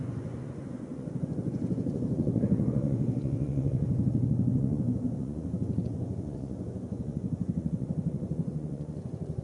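A low, rapidly pulsing engine sound that grows louder, peaks around the middle, swells once more and then fades.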